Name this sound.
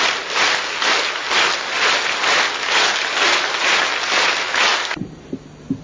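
audience applause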